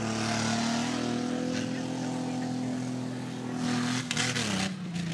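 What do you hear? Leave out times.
Tough truck engine at high revs under hard throttle around a dirt track.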